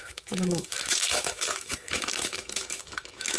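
Clear plastic stamp packet crinkling and crackling as it is handled and pulled open, loudest about a second in, then in scattered crackles.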